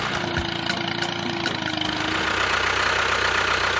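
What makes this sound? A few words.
engine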